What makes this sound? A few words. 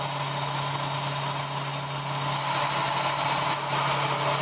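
disc sander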